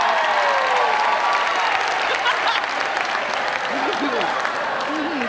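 Audience applauding steadily, with a few voices heard through it in the second half.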